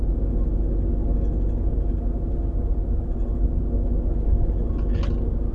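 Truck engine running steadily with road rumble, heard from inside the cab while driving. A brief high-pitched noise comes about five and a half seconds in.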